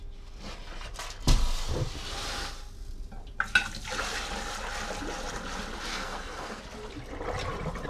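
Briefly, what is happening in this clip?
Water being poured out of a large aluminium stockpot into a plastic tub in a stainless-steel sink, decanting the quench water off gold flakes.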